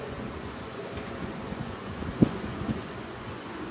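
Wind buffeting the microphone outdoors, a steady low rumble, with a single sharp thump about halfway through.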